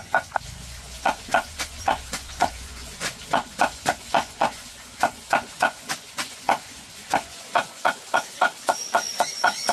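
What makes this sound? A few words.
chopping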